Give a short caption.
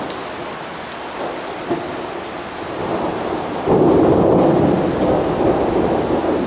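Heavy water splashing and churning as a hippo lunges through shallow water.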